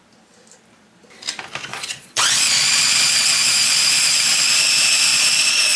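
A few clicks and knocks, then a small electric food chopper's motor starts abruptly and runs at a steady high whine for about three and a half seconds, blending cooked onion and tomato into a smooth paste, before winding down.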